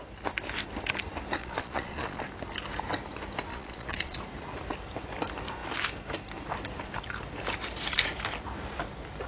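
A person chewing and biting food close to the microphone, a dense, irregular run of small clicks and crunches.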